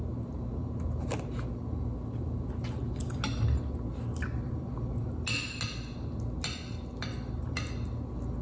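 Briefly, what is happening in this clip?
Scattered light clicks and clinks over a steady low hum.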